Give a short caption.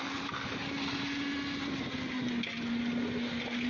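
Diesel-engine concrete mixer running steadily, its engine drone wavering slightly in pitch, with concrete churning in the mixing drum.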